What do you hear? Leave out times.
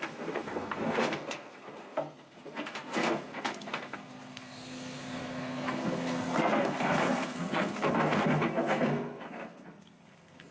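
Hydraulic excavator working rock and soil in a steel barge hold: the engine runs steadily while the bucket scrapes and rocks clatter against the steel.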